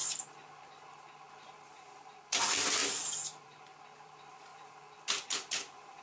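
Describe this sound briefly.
Lagomarsino Numeria 8723 electro-mechanical calculator on its first test run after repair.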